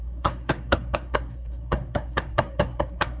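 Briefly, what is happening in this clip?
Two batter-filled loaf pans being tapped down on a countertop to level the cake batter.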